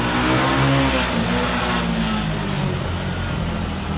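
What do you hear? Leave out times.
City street traffic.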